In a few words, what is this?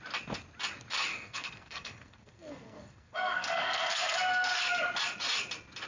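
rooster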